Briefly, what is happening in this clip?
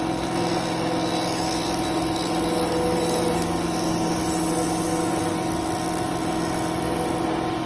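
Small benchtop bandsaw running steadily, its blade cutting through an orange, with a constant motor hum.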